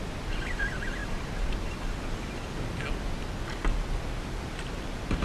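A small bird's short warbling chirp about half a second in, then a few sharp clicks from handling a baitcasting reel and rod, over a low rumble.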